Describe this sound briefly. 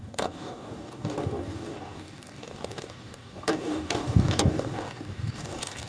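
Metal ladle stirring rice in a pot of water, with a few sharp clinks of the ladle against the pot.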